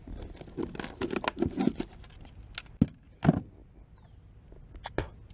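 Handling noise: a quick flurry of rustles and small knocks, then a few sharp knocks spread through the rest.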